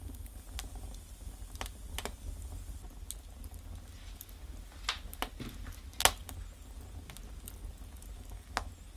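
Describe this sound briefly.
Firewood burning in a Russian stove: irregular sharp crackles and pops over a steady low rumble.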